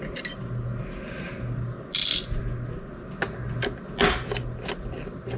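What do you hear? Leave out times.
Phillips screwdriver unscrewing the small screws that hold a radio board on a Raspberry Pi 4 inside a metal case: a run of light metallic clicks and ticks.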